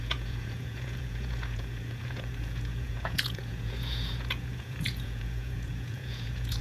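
A person biting into and chewing a Spam onigiri (rice, egg and seaweed), heard as soft, scattered mouth clicks and squishy chewing over a steady low hum.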